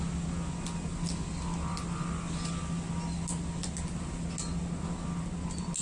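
Scattered light clicks and taps, a few seconds apart, the sharpest about five and a half seconds in, over a faint steady low hum.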